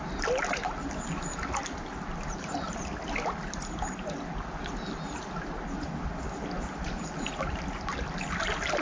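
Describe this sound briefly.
River water trickling and splashing.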